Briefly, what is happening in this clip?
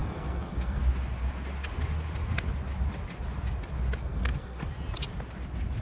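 Footsteps walking up stone steps and across brick paving, heard over a low rumble on the phone's microphone.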